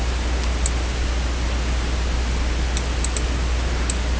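A few faint computer mouse clicks, one about a second in and a quick cluster around three seconds in, over a steady low hum.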